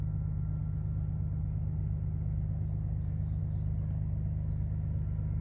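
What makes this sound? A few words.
engine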